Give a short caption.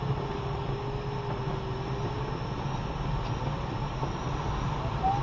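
Steady airflow noise in a glider cockpit during an aerotow, over the low, even drone of the tow plane's engine.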